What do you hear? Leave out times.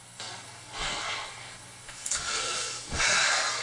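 A man breathing heavily.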